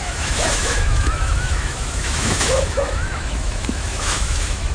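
Dry wheat straw rustling as it is scooped by hand into woven sacks, three short swishes a second or two apart. Birds warble throughout over a low steady rumble.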